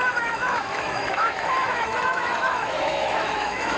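Large crowd of rally supporters cheering and shouting, many voices at once, steady and loud.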